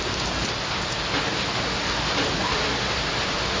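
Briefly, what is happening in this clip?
Heavy rain falling steadily, an even dense hiss dotted with scattered sharper drops.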